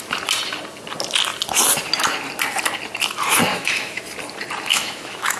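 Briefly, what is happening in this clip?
Close-up mukbang eating.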